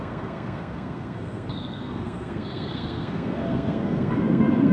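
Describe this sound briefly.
Class 37 diesel locomotive's English Electric V12 engine drawing nearer at low speed.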